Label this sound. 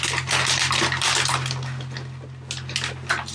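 snack packet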